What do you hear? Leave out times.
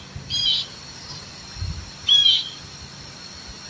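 A bird calling faintly.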